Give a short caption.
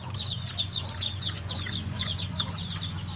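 High-pitched bird chirping.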